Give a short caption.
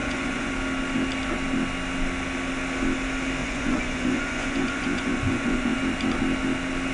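Anet A8 3D printer printing: its stepper motors run in short, rapidly changing moves as the hotend traces the outline, with a high tone that comes and goes, over the steady hum of its fans.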